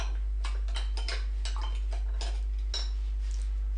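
Irregular light clinks and taps of small hard objects, like metal or glass against glass or crockery, about ten over a few seconds, over a steady low electrical hum.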